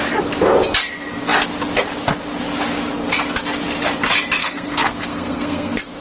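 A series of irregular metal knocks and clanks from the welded steel frame of a homemade forklift being handled and fitted around a water tote's metal cage.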